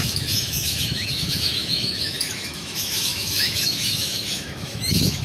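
A flock of small parrots chirping together: a steady high twittering with a few sharper chirps about halfway through.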